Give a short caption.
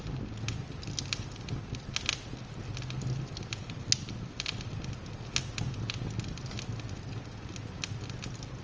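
Wood fire burning in an open fireplace, crackling and popping with frequent sharp snaps over a low steady hum.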